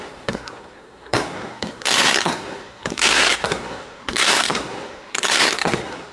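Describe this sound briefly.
Benwell 'Midnight Mayhem' 25-shot firework cake firing.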